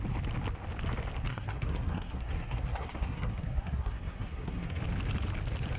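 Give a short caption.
Mountain bike rolling fast down a dirt and gravel singletrack: tyres crunching over the ground and the bike rattling over bumps with a dense run of clicks, over a steady low rumble of wind on the microphone.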